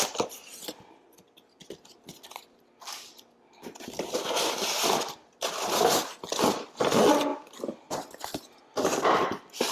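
Cardboard shipping box being pulled open and handled, its flaps and inserts scraping and crunching. One burst comes at the start, then it goes quiet with small clicks, and several more bursts follow from about three and a half seconds in.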